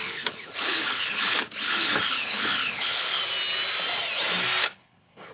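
DeWalt cordless drill boring holes through a plastic trim panel, its motor whine rising and falling in pitch with the trigger. It runs in three spells with short breaks and stops about four and a half seconds in.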